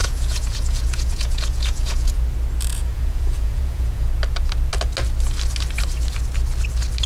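Hand screwdriver backing out small screws from a laptop hinge: light scattered clicks and scrapes of the bit in the screw heads, with a sharper click about five seconds in, over a steady low hum.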